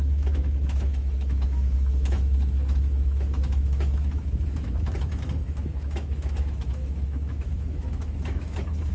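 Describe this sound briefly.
Open-air safari truck driving along a rutted dirt track, heard from on board: a steady low engine rumble with scattered rattles and knocks.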